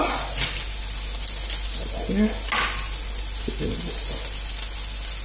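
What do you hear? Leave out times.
Chopped onion sizzling in a frying pan, a steady hiss, with several sharp knocks of a kitchen knife on a plastic cutting board.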